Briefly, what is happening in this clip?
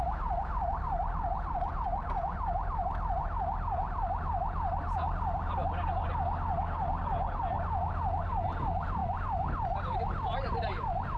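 Fire truck's siren on a fast yelp, a rapid up-and-down wail repeating steadily without a break. It is heard from inside the cab over the low rumble of the truck's engine.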